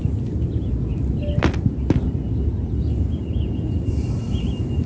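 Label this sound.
outdoor ambience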